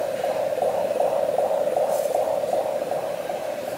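Halo bassinet's built-in soothing sound playing faintly: a steady, mid-pitched hum with a fine, even flutter.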